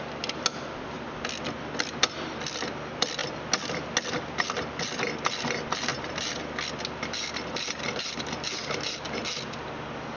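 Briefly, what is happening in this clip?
Hand ratchet wrench clicking in quick runs as it backs out the strut top-mount bolts.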